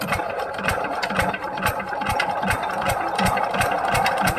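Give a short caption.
Single-cylinder diesel pumpset engine starting up.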